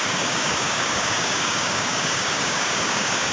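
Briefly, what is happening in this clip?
Floodwater rushing through the open gates of a dam spillway and churning in the river below.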